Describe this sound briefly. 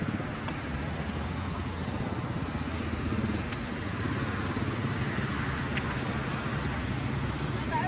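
A steady low engine-like hum runs throughout.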